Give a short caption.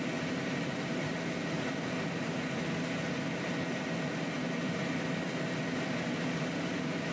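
Helicopter in flight heard from inside the cabin: the engine and rotor give a constant loud drone, with a few steady tones over a broad rushing noise.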